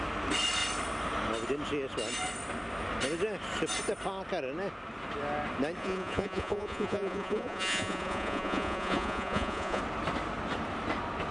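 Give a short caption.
InterCity 125 High Speed Train running slowly past: the Class 43 diesel power car's engine hums with a steady whine, and the wheels click over rail joints and pointwork as the Mark 3 coaches roll by.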